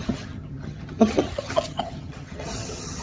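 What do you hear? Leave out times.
A dog spinning in circles chasing its tail, making a few brief vocal sounds.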